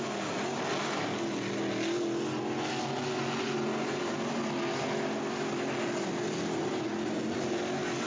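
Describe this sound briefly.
A pack of dirt late model race cars with GM 604 crate V8 engines running at racing speed, a loud, steady drone of overlapping engine notes that rise and fall slightly as the cars lap.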